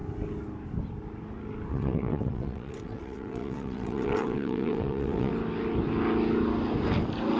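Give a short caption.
Two Van's RV-7 light aircraft flying aerobatics in formation, their piston engines and propellers running hard.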